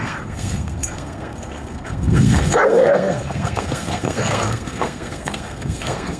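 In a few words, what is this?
dog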